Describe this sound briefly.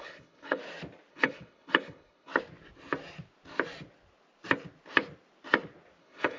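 Chef's knife dicing potatoes on a wooden cutting board.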